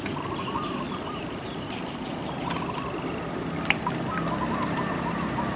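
Birds calling faintly in the background, a short warbling phrase repeated several times, with a few sharp clicks or taps, the loudest about three and a half seconds in.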